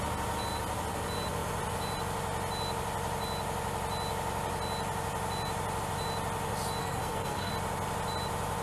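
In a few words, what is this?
truck warning chime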